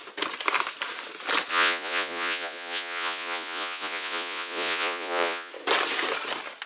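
White mailing bag crinkling and rustling continuously as hands handle it and work a box out of it.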